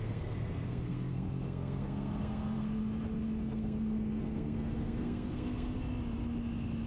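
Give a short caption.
Motorcycle engine heard from the rider's seat while carving through curves, its note rising and falling again and again with the throttle. A steady rush of wind and road noise runs underneath.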